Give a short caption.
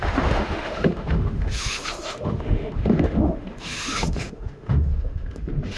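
Sounds on a small fishing boat at sea.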